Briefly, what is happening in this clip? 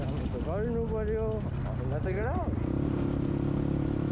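Dirt bike engine running while riding, a steady drone that rises and falls in pitch a few times as the throttle changes.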